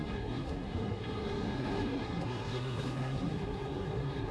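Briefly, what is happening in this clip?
An Alexandria Ramleh line tram and street traffic run continuously at a tram stop.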